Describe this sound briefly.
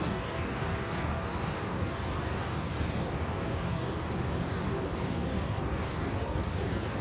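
Steady aircraft noise on an airfield apron: a continuous rush with a faint high whine held throughout.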